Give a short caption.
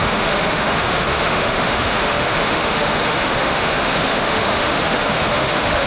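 Heavy rain pouring down in a downpour.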